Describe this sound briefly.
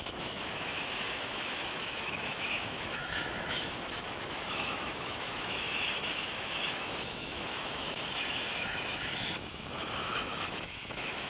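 Compressed air blowing a steady hiss onto the plastic squirrel-cage wheel of a car's AC blower fan.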